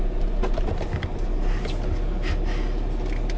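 Cabin noise of a late-model Ram pickup truck being driven, heard from inside the cab: a steady low engine and road rumble. A few short knocks or rattles come between about a half and two and a half seconds in.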